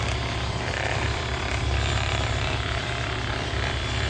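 Sharper Image Power Percussion massage gun running, its head hammering rapidly against a person's back with a steady low buzz.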